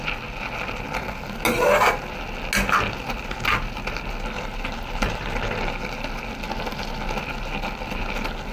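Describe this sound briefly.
A metal spoon stirring shredded cabbage in a stainless-steel kadai, scraping and clinking against the pan in short clusters. Under it runs a faint steady sizzle as the last of the cooking water dries off.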